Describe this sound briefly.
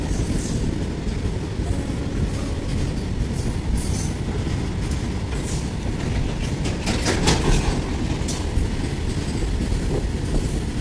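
Goods train of covered wagons rolling past, a steady rumble of wheels on the rails with brief high squeaks now and then.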